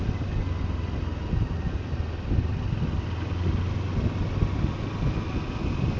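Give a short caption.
Kawasaki Versys 300's parallel-twin engine running steadily at low revs while the motorcycle rides over a cobblestone road, heard from the bike.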